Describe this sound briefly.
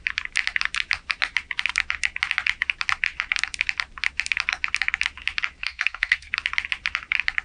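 Fast, continuous typing on an SPM AL66A full-aluminium 66-key mechanical keyboard with PBT keycaps: a dense run of crisp keystroke clacks.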